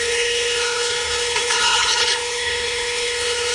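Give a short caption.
Handheld trim router running a flush-trim bit at high speed as it cuts excess HPL laminate flush with the tabletop's edge. It makes a steady high whine whose pitch slowly sags and recovers as the load changes, with a few brief rasps of the bit cutting.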